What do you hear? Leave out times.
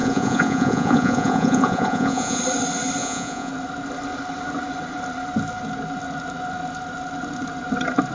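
Scuba diver's breathing underwater through a regulator.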